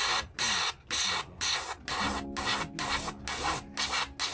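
Gundam Marker Airbrush spraying marker ink in short, even spurts of hiss, about two a second.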